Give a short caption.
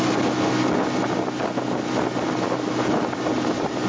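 Yamaha outboard motor running steadily at speed while towing an inflatable ride, with the rush of the wake and wind buffeting the microphone.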